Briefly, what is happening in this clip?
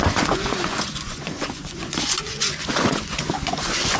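Flour being scooped and sifted through a round hand sieve.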